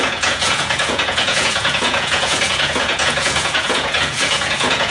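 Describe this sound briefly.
Home-built battery- and electric-motor-driven ornithopter 'magnet engine' running: a steady, fast metallic clatter from its moving parts and frame, with a low hum underneath.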